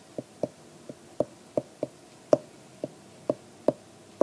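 Stylus tapping against a tablet screen while handwriting, about a dozen sharp taps at an uneven pace.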